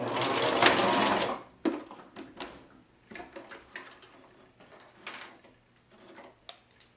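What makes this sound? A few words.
sewing machine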